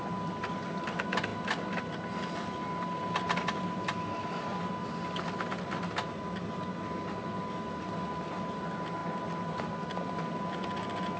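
Ship's bridge at sea: a steady low engine hum with a continuous high-pitched tone, and scattered light clicks and rattles.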